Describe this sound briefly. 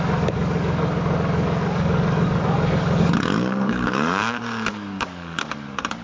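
Modified Toyota Aygo with a side-exit exhaust idling loudly.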